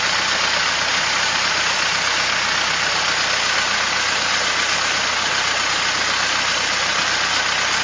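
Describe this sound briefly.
Floodwater rushing steadily out of the mouth of a drainage pipe and pouring into a swollen creek.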